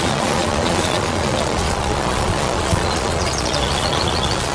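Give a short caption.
Steady rain falling on broad tropical leaves and foliage.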